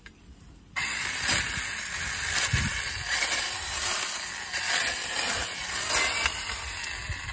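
Battery-powered 6-inch mini chainsaw running and cutting into grass and weeds. It starts suddenly about half a second in and runs steadily until just before the end.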